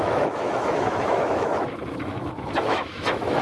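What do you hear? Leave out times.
Wind buffeting the microphone of a riding motorbike, with the bike's engine and tyres on a sandy dirt track running underneath.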